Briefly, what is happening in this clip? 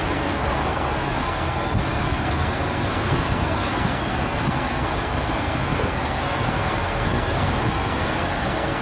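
Steady outdoor rumble and hiss of distant traffic-like background noise.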